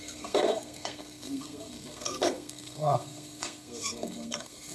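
Crab pieces sizzling in hot oil in an iron kadai while a metal spatula stirs and scoops them, scraping and knocking sharply against the pan several times.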